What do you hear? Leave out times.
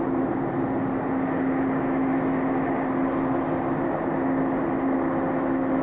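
Boeing 777-200 twin-engine airliner taxiing with its engines at idle.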